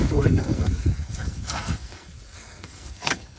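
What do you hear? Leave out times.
Long-handled hoes and a shovel chopping and scraping into damp soil while a rat burrow is dug open: a string of irregular dull strikes, with a few low voices now and then.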